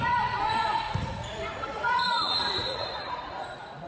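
Basketball sneakers squeaking on a hardwood gym floor and a basketball bouncing a few times, with voices in a large echoing gym.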